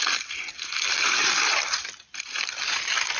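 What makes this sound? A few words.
aluminium foil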